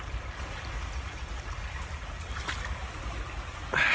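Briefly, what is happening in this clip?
River water flowing and trickling, faint and steady, over a low rumble.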